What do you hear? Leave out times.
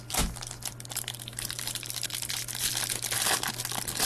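Foil wrappers of trading-card packs crinkling and tearing as they are ripped open by hand, in repeated bursts, over a steady low hum.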